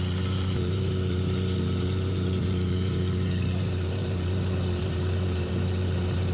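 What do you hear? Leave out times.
A loud, steady engine drone holding one pitch throughout, with no revving.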